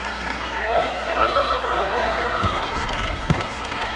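A basketball bouncing on a hardwood court, with several sharp impacts in the second half, over the chatter and voices of an arena crowd.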